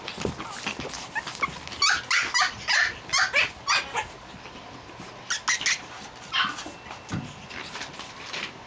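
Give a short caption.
Japanese Chin puppies yapping in play.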